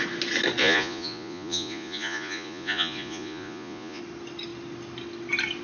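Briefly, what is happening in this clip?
Milk poured from a paper carton into a glass tumbler.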